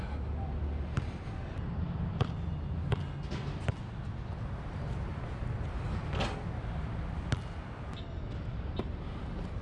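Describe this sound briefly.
Nike True Grip basketball bouncing on an outdoor court, with irregular sharp bounces and knocks spread through, over a steady low rumble of city traffic.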